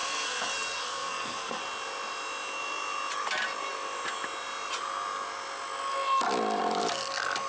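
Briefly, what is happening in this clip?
Hydraulic log splitter running with a steady hum while its ram forces wet stumps apart.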